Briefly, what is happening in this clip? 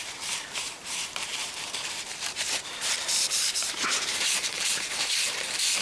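Dry tissue rubbed briskly over the glass tops of vacuum tubes to buff them.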